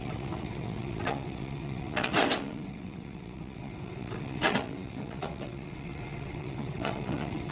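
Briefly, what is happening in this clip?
Hitachi crawler excavator's diesel engine running steadily while it loads rubberwood logs with a grapple.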